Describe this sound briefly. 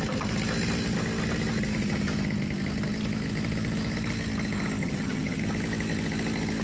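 Two-stroke chainsaw engine idling steadily, not cutting.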